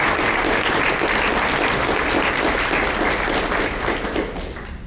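Audience applauding: dense clapping that thins and dies away near the end.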